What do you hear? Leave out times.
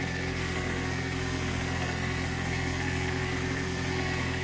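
Hinomoto two-wheel-drive compact tractor's three-cylinder engine running steadily under the load of pulling a single-furrow plough, heard from the driver's seat.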